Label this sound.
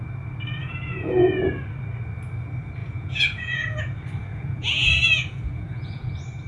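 cat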